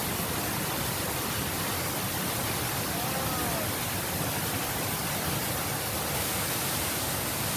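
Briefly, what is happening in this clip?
White water rushing and splashing steadily down a concrete channel, a loud, even torrent with heavy spray.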